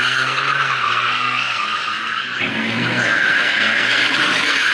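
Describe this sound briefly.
Volvo 740 drifting: tyres squealing almost without a break while the engine revs up and down under power. The sound changes abruptly a few times.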